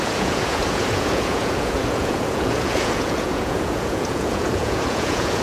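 Steady seaside ambience of waves washing on the shore, an even soft rush of noise.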